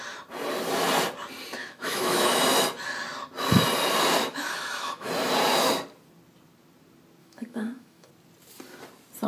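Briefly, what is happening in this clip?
A person blowing on freshly painted toenails to dry the nail polish.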